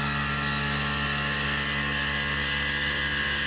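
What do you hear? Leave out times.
Tormach CNC mill cutting a circular pocket into an aluminum plate with an end mill: a steady machining hum made of many held tones.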